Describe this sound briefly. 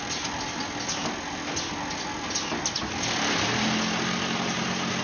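XTIME can-seaming machine and conveyor of a popcorn cup production line running: steady machine noise with scattered clicks.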